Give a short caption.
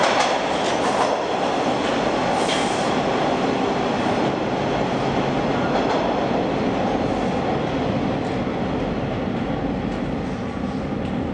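Toronto subway train pulling out of the station: a steady loud rumble of wheels and traction motors.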